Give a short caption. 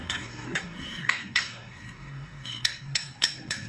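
Light hammer taps on metal: a few scattered taps.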